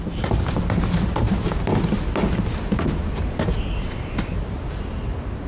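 Quick footsteps on a hard floor, about two steps a second, slowing and stopping after about four seconds.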